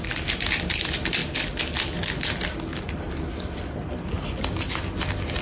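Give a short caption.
Small foil seasoning sachet crinkling with a dense run of sharp crackles as chili powder is shaken out of it onto a plate.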